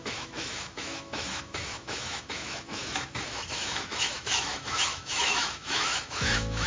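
Paintbrush scrubbing acrylic paint onto a stretched canvas: a quick run of short scratchy strokes, about three or four a second. Near the end a low steady hum comes in.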